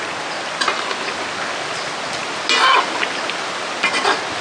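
A metal ladle stirring and scraping in a large steel pan of chicken curry: a few short scrapes, the loudest just past halfway, over a steady hiss.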